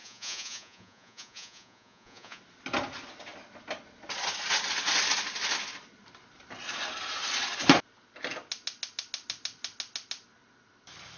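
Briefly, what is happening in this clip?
Kitchen sounds.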